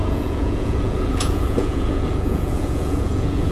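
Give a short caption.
Express passenger train running at speed, heard from an open coach door: a steady rumble of wheels on rail.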